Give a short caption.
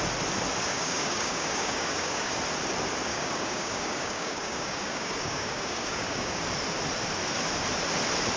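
Fast, turbulent whitewater of the Rogue River rushing steadily around a rowed raft, a continuous hiss of current, with now and then a brief knock.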